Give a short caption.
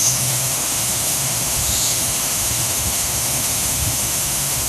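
Steady high hiss of outdoor background noise with a faint low hum under it, rather like running water; no clear animal calls.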